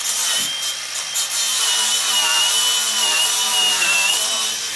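Angle grinder cutting steel on a pickup truck's rear frame. Its high whine wavers and dips slightly in pitch as the disc bites, over the rasp of the cut.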